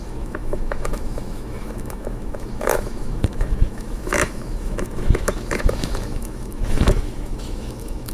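Handling sounds of a plastic plant pot being lifted out of a bucket of water and turned in the hands: scattered light clicks and scrapes with a few sharper knocks, over a low steady hum.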